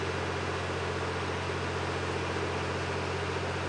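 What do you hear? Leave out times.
The Twilight Express Mizukaze (JR West 87 series) diesel-electric train standing and idling.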